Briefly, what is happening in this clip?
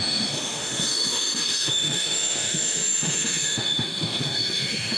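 Electric passenger train running past on the rails, wheels rumbling.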